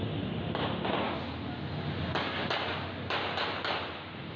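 Scattered gunshots in an ongoing shootout: several sharp reports at irregular intervals over a steady noise of the street.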